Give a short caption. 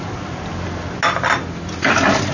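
A metal spatula clinking and scraping against a non-stick frying pan as fried chicken wings are tipped into the sauce: a handful of separate knocks.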